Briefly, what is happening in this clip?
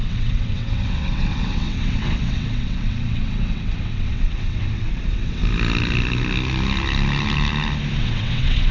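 Motorcycle engine running while riding, its pitch rising and falling repeatedly with throttle and gear changes.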